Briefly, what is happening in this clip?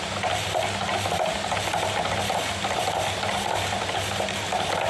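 Hand-cranked spiralizer cutting a courgette into spiral noodles.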